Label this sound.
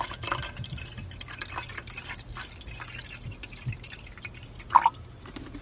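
pouring liquid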